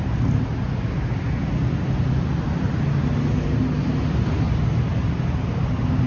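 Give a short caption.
Motor engines running steadily in a low rumble.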